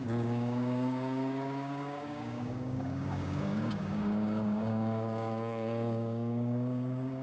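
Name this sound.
car engine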